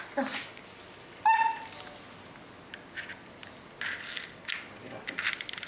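A papillon dog gives one short yip about a second in. Over the second half comes clicking from a small wind-up ladybug toy, turning into rapid ticking near the end.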